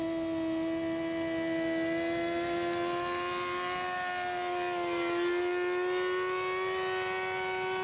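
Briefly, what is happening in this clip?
Sport-bike engines held at high, steady revs during burnouts.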